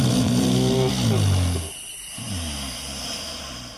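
A man's wordless vocal groans, loud and drawn out, the later one sliding down in pitch; the sound fades out at the end.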